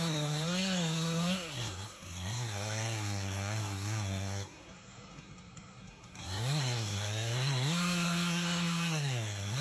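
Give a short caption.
Chainsaw at full throttle making a felling cut through a large tree trunk. Its pitch drops and wavers under load.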